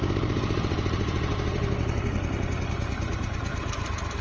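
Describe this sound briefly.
Small stump grinder's gas engine shut off and winding down.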